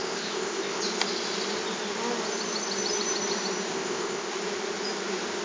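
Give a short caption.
Steady hum of a mass of Italian honeybees just shaken from a package into an open hive box.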